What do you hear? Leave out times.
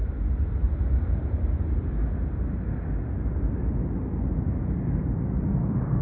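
Two-engined F/A-18 Hornet jet fighter rumbling deep and steadily.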